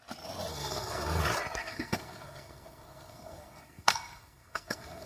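Stunt scooter wheels rolling on concrete, a rumble that swells over the first second or so. Then several sharp clacks as the scooter hits the concrete.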